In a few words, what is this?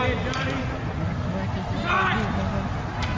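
voices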